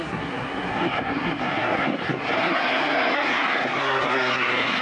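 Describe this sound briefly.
Airbus A400M's four Europrop TP400-D6 turboprop engines and eight-bladed propellers droning as the transport passes overhead, growing louder as it comes nearer.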